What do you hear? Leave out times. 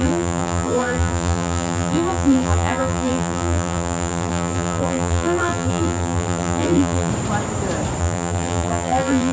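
Crickets chirring steadily on one high pitch, with a woman's voice faintly reading aloud now and then underneath.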